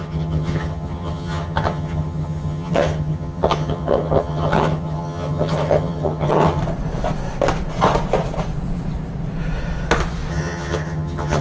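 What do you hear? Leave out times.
Ink cartridge packaging being handled and opened: scattered light knocks and taps of small cardboard boxes.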